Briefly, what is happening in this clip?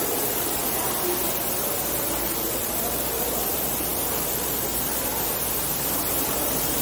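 Steady, unbroken rushing noise, strongest in the high range, like falling or running water or an air system.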